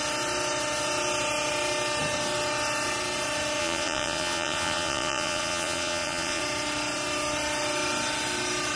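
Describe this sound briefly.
Vertical hydraulic baler's electric pump motor running with a steady hum.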